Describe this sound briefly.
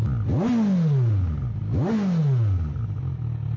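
Kawasaki Z1000 SX's inline-four engine idling through a GPR aftermarket exhaust.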